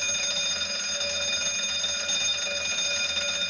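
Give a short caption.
A bell ringing continuously with a steady metallic tone.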